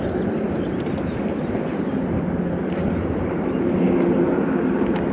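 Bass boat's electric trolling motor humming steadily, with a few faint ticks over it.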